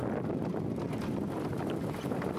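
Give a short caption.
Wind buffeting the microphone in the open back of a moving small truck, over the truck's running engine and scattered knocks and rattles from its wooden bed on a rough dirt track.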